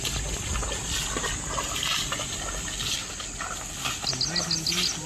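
Footsteps swishing through tall grass, with a steady high-pitched drone behind and a quick run of about eight short chirps near the end.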